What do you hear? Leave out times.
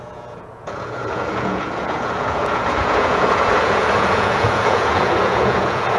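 Postwar Lionel O27 toy train running on three-rail tubular track, with the steady whir and rattle of its motor and wheels.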